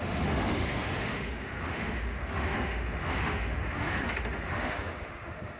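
NS double-deck electric passenger train passing close by through a station at speed: a dense rushing rumble of wheels on rails, easing a little near the end.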